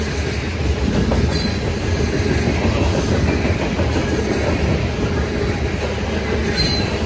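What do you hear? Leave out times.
Loaded covered hopper cars of a freight train rolling past close by, steel wheels rumbling and clacking steadily over the rails.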